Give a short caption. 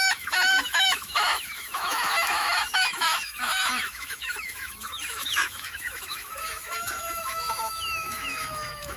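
A flock of chickens clucking and squawking as they feed on a pile of vegetable scraps.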